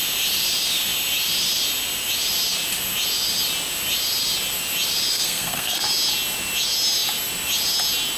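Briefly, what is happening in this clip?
Robust cicadas (minmin-zemi) singing in the trees.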